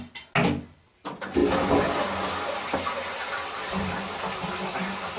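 Toilet flushing: water runs steadily from about one and a half seconds in, after a few sharp knocks near the start.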